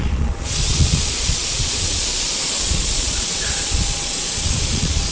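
A loud, steady hiss that starts abruptly about half a second in and holds even, over a low rumble.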